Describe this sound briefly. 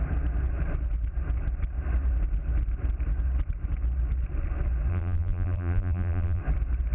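Loud, steady wind buffeting on a GoPro's microphone as a road bike descends at speed, with tyre noise on the asphalt underneath.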